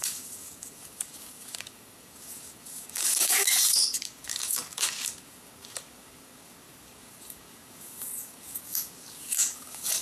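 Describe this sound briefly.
Plastic snack wrappers and a thin plastic chopstick sleeve crinkling and rustling as they are handled, in irregular bursts with short pauses.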